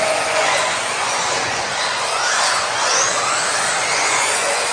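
Several electric RC off-road buggies racing, their motors whining and rising and falling in pitch as they accelerate and brake.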